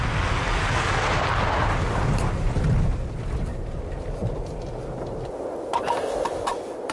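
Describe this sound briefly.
Pickup truck driving on a dirt road: a steady engine rumble.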